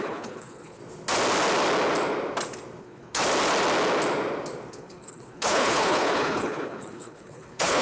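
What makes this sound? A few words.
pistol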